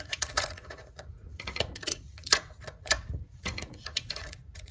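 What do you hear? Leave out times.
Irregular metal-on-metal clicks and scrapes of needle-nose pliers gripping and turning the stub of a broken alternator tensioning bolt as it backs out of its thread.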